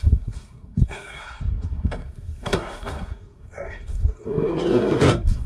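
Footsteps on gravel and the knocks and rustles of a plastic oil drum being picked up and carried, the loudest knock near the end, over a low uneven rumble.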